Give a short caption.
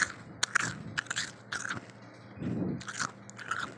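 A person biting and chewing freezer frost.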